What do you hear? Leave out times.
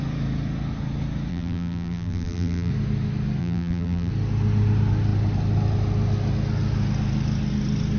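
A motor vehicle engine running with a steady hum.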